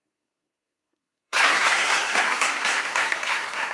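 Applause from many hands clapping, starting suddenly out of silence about one and a half seconds in and beginning to thin out near the end.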